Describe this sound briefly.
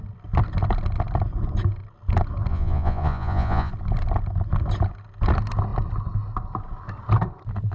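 Mountain bike ridden fast along a dirt trail, heard through a body-mounted action camera: a loud steady rush of wind and tyre rumble with frequent sharp rattles and knocks from the bike over bumps, dropping away briefly a few times.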